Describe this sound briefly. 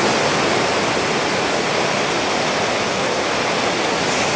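Ocean surf breaking on a sandy beach: a steady wash of noise that swells slightly as waves come in.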